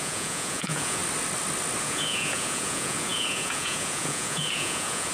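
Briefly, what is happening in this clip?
Steady high-pitched drone of evening insects.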